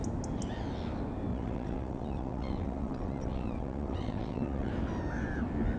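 A flock of gulls and ducks calling: many short, harsh calls scattered and overlapping, over a steady low background rumble.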